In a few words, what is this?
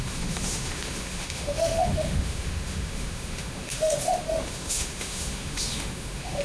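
dove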